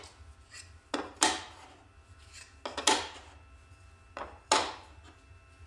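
Flat MDF plates set down one by one on a table saw's metal table: four sharp knocks with a few lighter taps between them, each dying away quickly.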